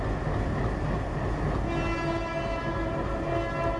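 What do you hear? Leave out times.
A lashup of WDM3D and WDG3A ALCO-design diesel locomotives running light past at slow speed, their engines chugging loudly and the wheels clacking over the rail joints.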